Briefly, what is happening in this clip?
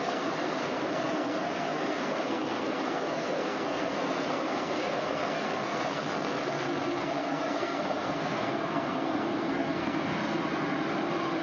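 Loud, steady jet engine noise from an F/A-18's twin engines running at full power on an aircraft carrier's catapult, through to its catapult launch.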